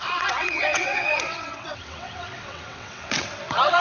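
Cricket bat striking the ball once, a sharp crack about three seconds in, followed by a lighter knock; faint voices before it and shouting starting right after.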